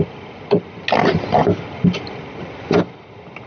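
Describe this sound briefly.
Scattered clicks and knocks of hands working at a car's dashboard HVAC controls, some in quick clusters, over a low steady blower.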